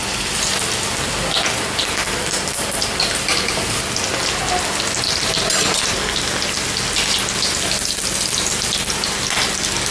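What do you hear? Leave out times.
Kakiage fritters, made of shredded vegetables, prawn and squid in tempura batter, deep-frying in hot oil in a wok: a steady sizzle with fine crackling throughout.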